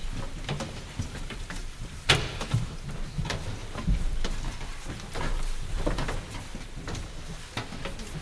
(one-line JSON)
{"title": "Sanok, orthodox church", "description": "the choir singers walking up the wooden stairs to the balkony before the ceremony", "latitude": "49.56", "longitude": "22.21", "altitude": "314", "timezone": "Europe/Berlin"}